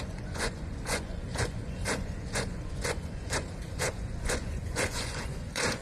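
Marching troops' boots striking the parade ground in unison, about two steps a second, ending with two loud stamps near the end as the squad halts.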